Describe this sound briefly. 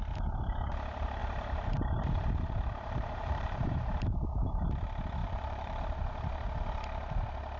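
Tractor diesel engine running under load while pulling a reversible mouldboard plough through soil.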